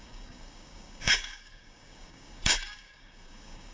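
Two pistol shots about a second and a half apart, each sharp and loud with a brief ringing tail.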